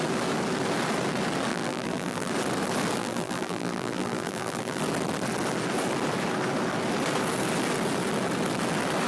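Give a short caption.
Motorcycle engine running steadily at cruising speed, heard over heavy rushing noise from the ride.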